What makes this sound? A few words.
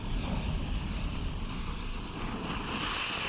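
firecracker fuse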